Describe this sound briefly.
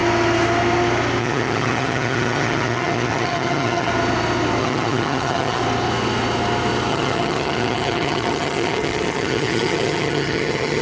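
Liebherr HS 853 dragline crane working its bucket: a steady low diesel drone, with whining tones from the drive that rise and fall in pitch as it hoists and swings.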